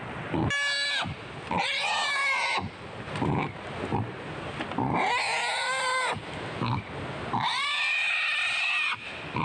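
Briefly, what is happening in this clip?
A snared wild boar squealing loudly and repeatedly as it is restrained.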